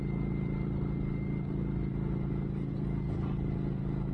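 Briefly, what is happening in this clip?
Motorcycle engine running steadily at cruising speed on the open road, with tyre and wind noise under it.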